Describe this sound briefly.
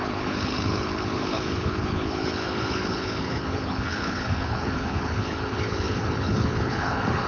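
Petrol-converted model aircraft engine running in flight. It grows louder and drops in pitch as the plane passes close.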